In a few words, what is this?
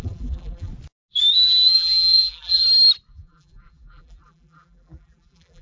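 whistle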